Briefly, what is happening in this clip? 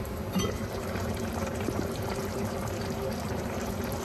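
Meat sauce simmering in an enameled cast-iron Dutch oven, a steady soft bubbling hiss with a few small ticks.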